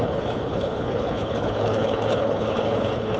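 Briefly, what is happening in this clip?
Steady road and engine noise of a car driving at an even speed.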